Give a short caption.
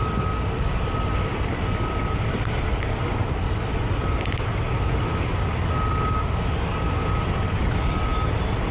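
Machinery running steadily with a low rumble and a thin whining tone that breaks on and off.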